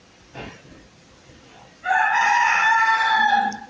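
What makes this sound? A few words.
rooster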